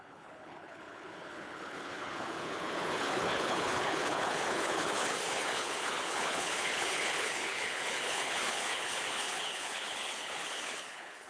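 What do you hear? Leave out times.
Shinkansen train noise.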